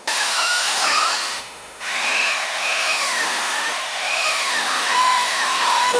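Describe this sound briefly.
Corded electric chainsaw cutting around the edge of a thick round wooden slab to shape a tabletop.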